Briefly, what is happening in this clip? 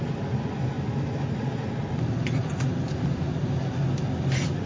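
Steady low hum with a few sharp clinks and knocks of pans and utensils.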